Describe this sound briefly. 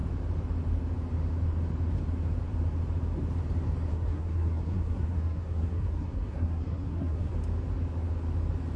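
Car engine and tyre noise heard from inside the cabin while driving steadily, a low even hum.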